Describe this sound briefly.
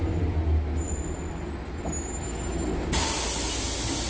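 Inside an articulated Ikarus 260 bus with a ZF automatic gearbox: the diesel engine's note falls as the bus slows to a stop.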